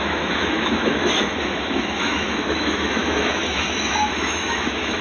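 Covered hopper cars of a CSX grain train rolling past: a steady rumble of steel wheels on rail, with a few faint clacks over rail joints.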